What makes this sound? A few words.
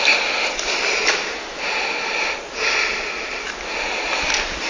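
breathing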